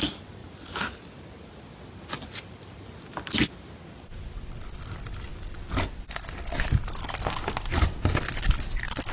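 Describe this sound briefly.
Clear blue slime full of small beads being worked by hand.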